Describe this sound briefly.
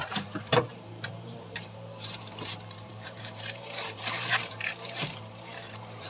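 Handling noise at an open chest freezer.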